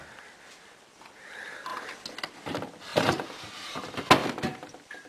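Refrigerator door opened and a metal Heineken mini keg handled and pulled from its shelf. A run of knocks and clatter, the loudest a sharp knock about four seconds in.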